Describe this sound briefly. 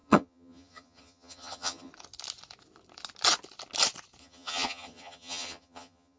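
A foil trading-card booster pack being torn open and its wrapper crinkled.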